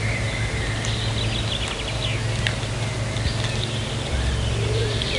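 Small songbirds chirping and calling in a forest, with a quick high trill about halfway through, over a steady low background rumble.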